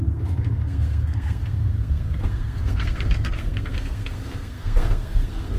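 A loud, uneven low rumble, with a few clicks in the middle and a louder surge about four and a half seconds in.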